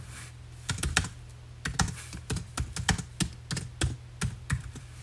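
Typing on a MacBook Air laptop keyboard: irregular, quick keystroke clicks.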